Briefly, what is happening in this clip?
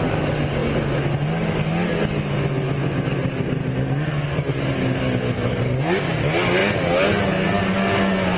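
Arctic Cat snowmobile engine running under way.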